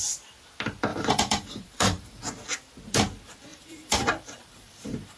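Small clicks and taps of fingers fitting and turning a small screw into the record player's metal panel: a quick flurry of little clicks, then three sharper clicks about a second apart and a few softer ones near the end.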